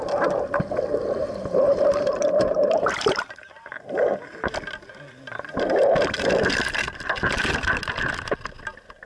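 Water rushing and gurgling past an action camera as it is reeled up through the sea, changing abruptly about three seconds in as it nears the surface, then uneven splashing and sloshing as a hooked nannygai thrashes at the surface beside it.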